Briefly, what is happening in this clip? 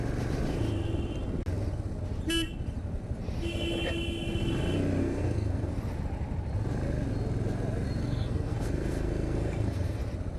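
Royal Enfield Himalayan motorcycle running through traffic, its single-cylinder engine and road noise rumbling steadily.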